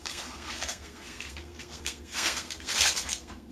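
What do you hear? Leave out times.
A knife slitting open a plastic mailer bag, with the plastic rustling and tearing in several short bursts.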